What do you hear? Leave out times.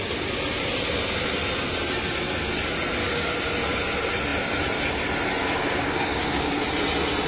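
Steady turbine noise from a parked business jet, a continuous even whine and rush with no break.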